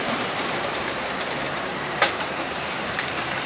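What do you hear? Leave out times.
OO scale model trains running on the layout's track: a steady rolling hiss of wheels and motors.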